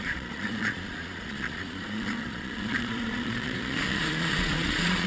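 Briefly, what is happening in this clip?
Ski-Doo Renegade 1200 snowmobile's four-stroke three-cylinder engine running on the trail.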